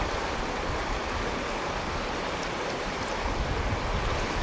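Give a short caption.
Shallow river water running and lapping steadily over the stones at the bank.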